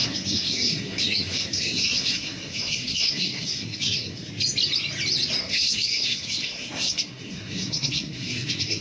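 A cageful of lovebirds chattering: many high-pitched chirps and squeaks overlapping in a continuous, busy stream.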